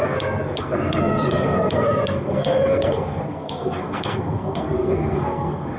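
Freshly oiled long-nose pliers worked open and shut by hand, the steel jaws and pivot clicking about twice a second; the clicking stops about four and a half seconds in.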